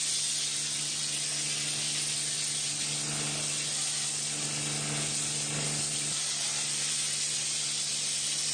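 Pressure washer gun spraying water onto a car body: a steady hiss with a steady low hum beneath it, likely from the washer's motor and pump.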